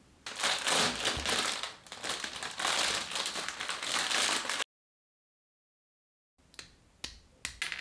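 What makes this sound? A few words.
side cutters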